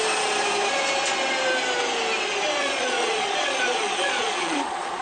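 Passenger train running past at speed and moving away, its rumble carrying a series of whining tones that fall in pitch one after another before the noise drops back to a steadier hiss.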